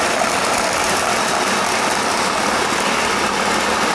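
A Ninja food processor/blender running at full speed, its stacked blades pulverizing pork rinds into fine crumbs. It makes a steady, loud whir that eases off slightly toward the end.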